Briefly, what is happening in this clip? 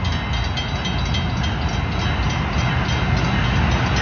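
Brightline passenger train with Siemens Charger diesel-electric locomotives approaching on the tracks, its rumble growing steadily louder.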